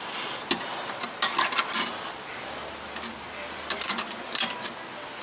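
Light metallic clicks and clinks as valve springs are handled and dropped onto their seats in an RB25DET aluminium cylinder head: a few scattered clicks, a quick cluster around one and a half seconds in, and the sharpest click about three-quarters of the way through.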